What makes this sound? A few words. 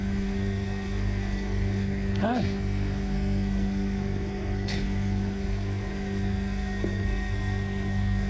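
machine hum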